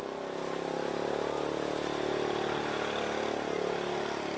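An engine running steadily with a fast, even pulse.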